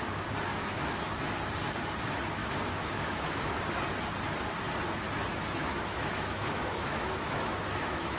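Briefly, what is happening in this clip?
Steady mechanical din of a running automatic prong snap button machine.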